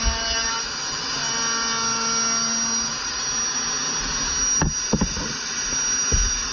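Electric router with a tungsten-grit bit running steadily with a high whine while it is pushed along a rail jig, cutting the foam of a surfboard blank. A few knocks sound about four and a half seconds in and again a little later.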